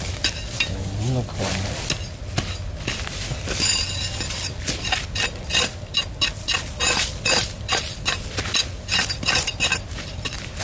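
Machete blade scraping and chopping at sandy ground and grass, short sharp strokes that come several a second from about three and a half seconds in.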